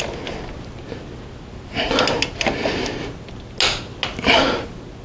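Click-type torque wrench on the top bolt of a brake booster vacuum pump, being pulled up to its 18 foot-pound setting: soft handling noise and faint breaths, then one sharp click a little under four seconds in as the wrench breaks at torque.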